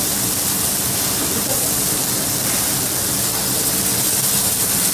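Sliced meat sizzling steadily on a hot teppanyaki griddle, an even hiss.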